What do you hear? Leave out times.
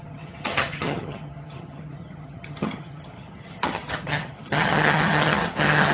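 Scattered knocks and clatter of things being handled, over a low steady hum.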